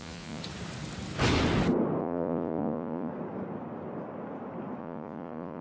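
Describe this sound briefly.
Thunderstorm ambience: steady heavy rain with rolling thunder.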